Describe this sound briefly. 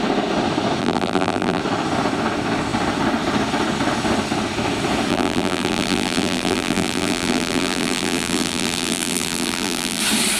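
Steady noise of steam locomotive 555.3008 working its train as it approaches, mixed with wind on the microphone. In the last moment its steam whistle begins to blow.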